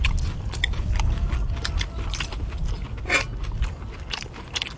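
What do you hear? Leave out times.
Close-miked chewing and mouth smacking of stir-fried Korean sundae (sausage) with glass noodles and vegetables, with many small wet clicks and an occasional chopstick tap.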